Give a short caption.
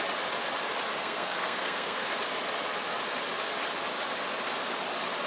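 Combine harvester engine and threshing machinery running steadily while it cuts lodged rice.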